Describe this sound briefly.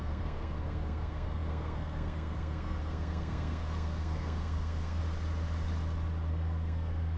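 Caterpillar 3406B inline-six turbo diesel of a cabover semi droning steadily at highway cruise, heard from inside the cab along with road noise.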